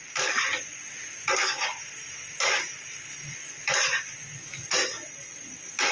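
Spatula striking and scraping a non-stick wok while tossing a bean-sprout, tofu and chicken stir-fry: six short knocks, about one a second.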